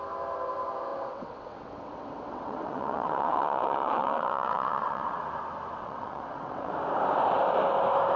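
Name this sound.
car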